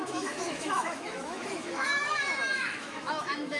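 Several people talking over one another, with one high voice rising and falling about one and a half seconds in.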